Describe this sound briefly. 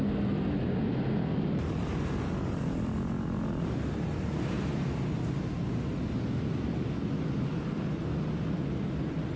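Four-stroke 450 supercross bike engine running at low, steady speed, close to the rider.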